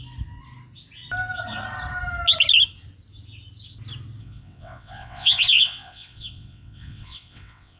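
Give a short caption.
Red-whiskered bulbul calling.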